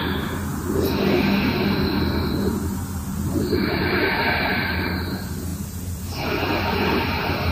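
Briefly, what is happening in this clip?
A woman breathing slowly and audibly through the nose, Ujjayi-style yoga breath.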